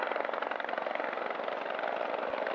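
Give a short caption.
Turbine helicopter flying in and coming to a low hover: steady rapid rotor chop over engine noise.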